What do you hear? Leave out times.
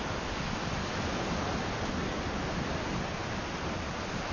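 Small ocean waves breaking and washing up a sandy beach.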